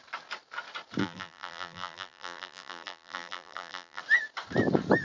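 Puppies yipping and squeaking in play: short high-pitched rising and falling calls scattered over many light clicks, with a louder, busier run of yaps near the end.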